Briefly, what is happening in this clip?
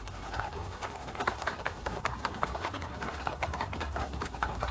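Natto stirred hard and fast in its pack, the sticky beans and sauce squelching under rapid ticking strokes.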